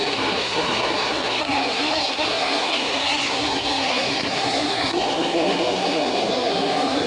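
Multipro 3-in-1 wet/dry vacuum cleaner running steadily, its narrow crevice nozzle sucking over a fabric car seat: motor noise with rushing air. A steady tone in it stops about four and a half seconds in.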